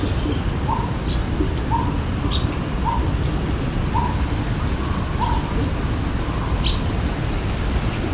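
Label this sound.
bird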